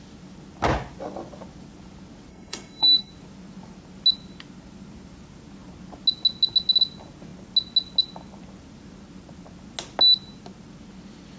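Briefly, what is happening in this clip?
Spektrum DX6i radio transmitter beeping as its scroll roller is turned and pressed through the menus: short high beeps, some single and some in quick runs of three to six, with a few sharp clicks.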